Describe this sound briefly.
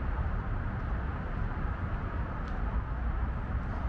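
Steady, unbroken traffic noise: the continuous rush of freeway traffic on Interstate 5, with no single vehicle standing out.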